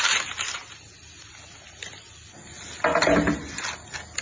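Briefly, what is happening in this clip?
Baking paper rustling and crinkling as sheets with rolled dough rounds are handled, in many short crackly bursts.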